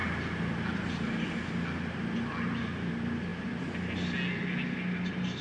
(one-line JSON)
{"title": "Bournemouth train station, UK - waiting at Bmouth train station", "date": "2012-10-11 17:07:00", "latitude": "50.73", "longitude": "-1.86", "altitude": "36", "timezone": "Europe/London"}